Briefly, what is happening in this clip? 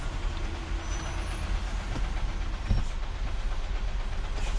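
Hino 500 truck's diesel engine running at low speed, heard from inside the cab as the loaded truck rolls slowly onto a weighbridge.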